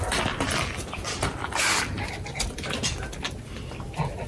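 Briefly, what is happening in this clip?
Rams moving about the farmyard: shuffling steps.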